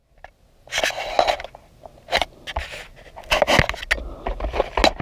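Handling noise on the camera's microphone: scraping and rubbing, followed by several sharp knocks and clicks at irregular intervals.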